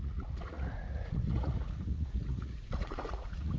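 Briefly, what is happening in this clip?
Hooked fish splashing at the surface beside an aluminium jon boat as it is reeled in.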